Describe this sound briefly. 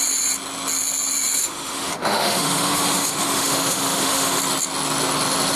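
DeWalt angle grinder running, set upside down on the bench, with a steel bolt held by hand against its abrasive disc, grinding metal.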